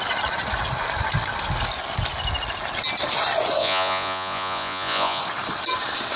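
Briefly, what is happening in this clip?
Steel spatula stirring and scraping chicken pieces in thick spice paste in a steel kadai, with about ten irregular sharp clinks of metal on the pan over a soft wet scraping.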